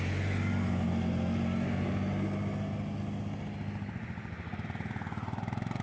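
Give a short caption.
Quad bike and side-by-side UTV engines running as they drive past on a road.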